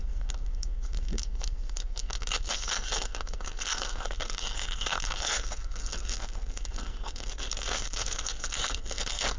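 Foil wrapper of a Panini Contenders football card pack being torn open and crinkled by hand, with a run of sharp rips, loudest between about two and a half and five and a half seconds in.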